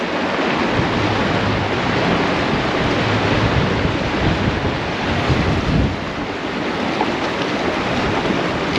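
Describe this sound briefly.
Fast, churning river water rushing below a dam, a steady even roar.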